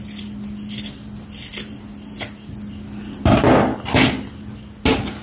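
Small scissors snipping through the strands of a yarn tassel to trim it: several faint snips, then a few louder short sharp sounds about three and a half seconds in and one more near the end.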